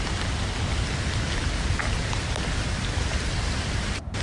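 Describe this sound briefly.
Steady rain on a tent, heard from inside.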